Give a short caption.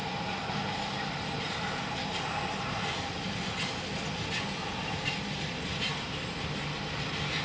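Freight train of covered hopper cars rolling past a grade crossing: a steady rumble of the cars with scattered clicks of wheels over the rail joints.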